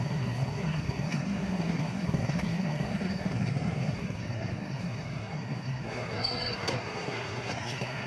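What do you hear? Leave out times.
Street traffic with motorbikes.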